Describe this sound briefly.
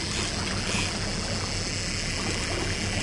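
Boat's outboard motor running steadily at trolling speed, with a low even hum and a wash of water and wind noise.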